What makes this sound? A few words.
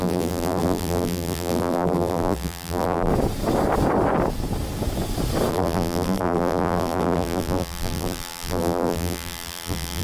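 wind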